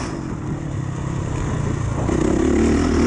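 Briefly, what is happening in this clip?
Honda CRF450R's single-cylinder four-stroke engine on the throttle.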